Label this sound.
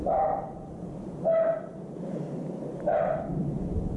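dog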